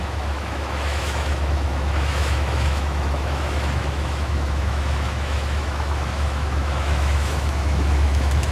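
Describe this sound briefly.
Motorboat under way: a steady low engine hum under wind buffeting the microphone and water splashing against the hull.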